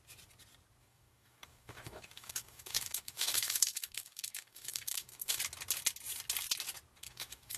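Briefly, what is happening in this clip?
Foil trading-card pack being torn open and crinkled in the hands.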